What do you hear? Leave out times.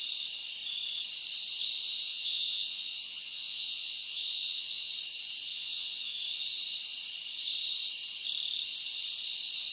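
Insects chirping in a steady, dense high-pitched chorus that carries on without a break.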